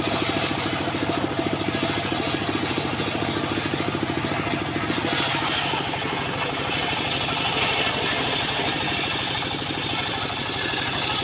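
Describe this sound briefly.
Engine-driven homemade circular saw bench running and ripping a log lengthwise: the blade's cutting noise over the engine's steady drone.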